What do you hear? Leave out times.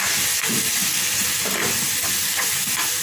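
Onion-tomato masala sizzling in a black iron kadai while a metal spoon stirs in freshly added chilli and turmeric powder. Scattered scrapes and clicks of the spoon against the pan come through the steady hiss of the frying.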